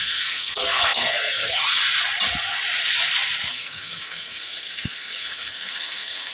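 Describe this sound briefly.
Kitchen sounds: a metal utensil scraping and knocking against a pot in irregular bursts over a steady hiss.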